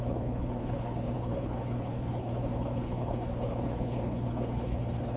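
Single-engine light aircraft's propeller engine running steadily in flight, a constant low drone heard from inside the cabin.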